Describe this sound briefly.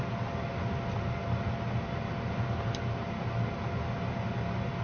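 Steady low electrical hum with a thin steady whine from the powered breadboard servo rig.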